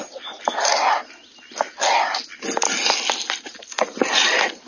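A kitchen knife cutting food on a wooden cutting board: irregular sharp knocks of the blade on the board mixed with short crunching, scraping slices.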